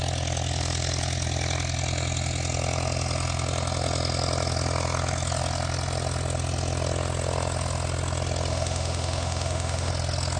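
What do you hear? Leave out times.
Cessna 172's piston engine and propeller running steadily on the ground during a maintenance engine check, with an even, unchanging drone.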